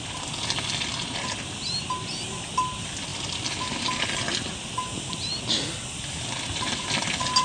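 Milk being stirred and ladled back into a metal pan over a wood fire, the stream splashing and the ladle clinking against the pan. A small bell rings briefly now and then at the same pitch, and birds chirp.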